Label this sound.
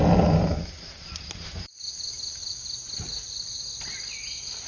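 blowing on fire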